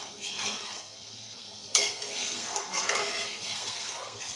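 Spatula stirring jaggery syrup in a metal kadai: faint scraping and swishing against the pan, with one sharp tap about two seconds in.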